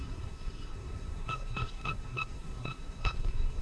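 A handheld metal-detecting pinpointer beeping about six times in quick, short blips as it is probed near the hole, signalling a metal target close by.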